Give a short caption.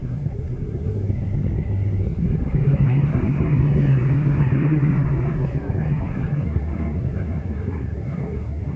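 Coaches of a long intercity passenger train rolling past on the rails.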